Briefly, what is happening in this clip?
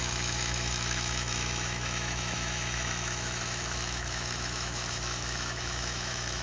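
Aquarium pump humming steadily, a constant low electrical drone.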